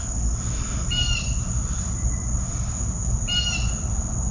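Steady high-pitched drone of insects, with a bird giving a short chirping call twice, about half a second in and again near the end. No gunshot.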